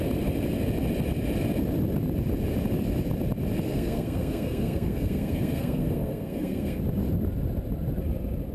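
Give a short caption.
A GS adventure motorcycle riding along, its engine and tyres making a steady low rumble under wind rushing over the microphone.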